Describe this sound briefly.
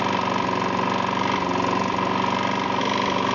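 Craftsman walk-behind lawnmower's small single-cylinder engine running steadily at constant speed. This engine has a known knock, smokes and is a little low on compression.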